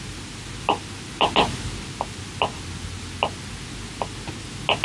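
About ten faint, irregular light clicks of a stylus tapping on a tablet screen while handwriting.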